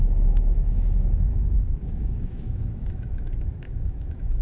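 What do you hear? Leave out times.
Car cabin noise while driving.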